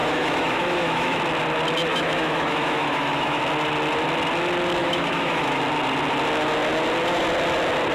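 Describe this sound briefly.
Homebuilt quadcopter's brushless motors and propellers running loudly in flight, heard close up from the onboard camera: a continuous hum of several tones whose pitch wavers up and down as the flight controller keeps adjusting motor speeds to hold the craft steady.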